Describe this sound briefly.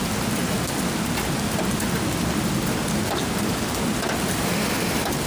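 Heavy snowfall of very large flakes, about half-dollar size, landing with scattered sharp ticks over a steady low background noise.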